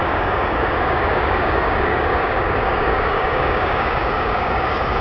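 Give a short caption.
Embraer E190 airliner's two GE CF34 turbofan engines running, a loud, steady noise with no break.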